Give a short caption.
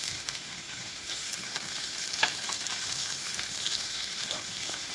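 Chicken pieces and onions sizzling steadily in a frying pan over a wood fire.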